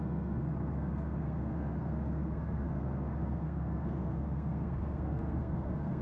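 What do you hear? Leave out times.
Steady cabin drone of a Boeing 737-800 in flight, heard from a window seat beside the wing: the hum of the CFM56-7B turbofan engines and the rush of air past the fuselage.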